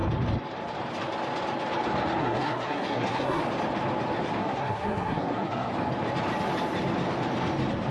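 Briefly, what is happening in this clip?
Natural gas engine driving an oil-well pumpjack, running steadily with continuous mechanical noise and a faint steady tone.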